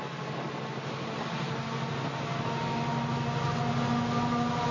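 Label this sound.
diesel locomotive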